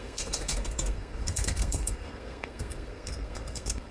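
Keystrokes on a computer keyboard, faint, in about three short bursts of quick clicks.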